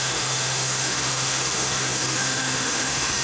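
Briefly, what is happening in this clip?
Cotton candy machine running: a steady whirring hum from its spinning head while floss is wound onto a stick.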